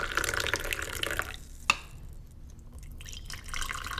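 Coffee poured from a French press into a ceramic mug, the liquid stream splashing. There is a sharp click just before two seconds in, the pouring drops away for about a second, then resumes.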